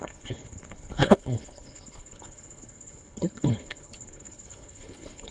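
Close-miked eating sounds from a person eating by hand: chewing and lip-smacking in a few short, irregular bursts, the loudest about a second in and another about three and a half seconds in. A faint, steady high-pitched whine runs underneath.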